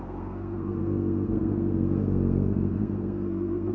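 Honda CBR1000RR Fireblade's inline-four engine idling steadily just after a cold start, still warming up. It grows a little louder about a second in, then holds.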